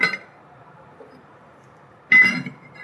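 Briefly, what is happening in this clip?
Steel jaws of a torque-activated core chuck clinking against the metal jaw retainer as they are fitted back in by hand: several short clusters of sharp metal clinks with quiet gaps between.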